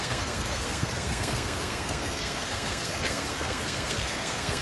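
Heavy rainstorm over surging floodwater: a steady, dense rush of rain and water noise.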